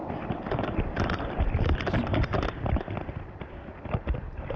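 Dense, irregular crackling and knocking: footsteps crunching and scraping over a rocky reef shore.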